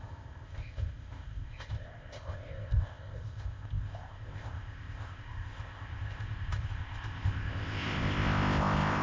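A motor vehicle driving by on the street, its engine and tyre noise swelling from about five and a half seconds in and loudest near the end.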